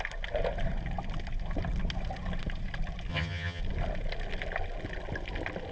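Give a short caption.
Water heard underwater while snorkeling: a steady muffled sloshing and gurgling.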